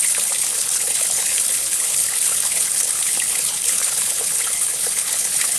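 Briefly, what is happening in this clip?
Water trickling steadily.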